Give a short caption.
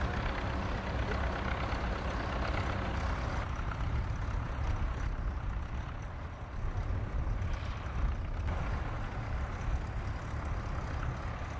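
Fendt 724 Vario tractor's six-cylinder diesel engine running steadily under load, pulling a six-furrow reversible plough through the soil.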